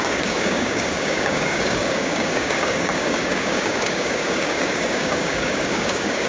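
Steady rain falling, a faint even hiss with scattered small ticks of individual drops.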